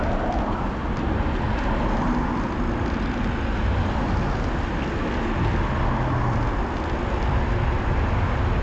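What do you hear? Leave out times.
Wind rushing over a handlebar-mounted action camera's microphone on a moving bicycle, a steady rumble.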